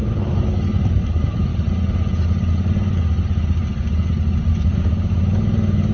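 Side-by-side UTV engine running under load as it climbs slowly up a steep slickrock chute, a steady low drone.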